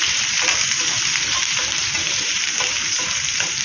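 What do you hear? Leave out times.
Chopped onions sizzling in hot oil with the tempering spices in a frying pan, stirred with a wooden spatula that scrapes and taps against the pan now and then.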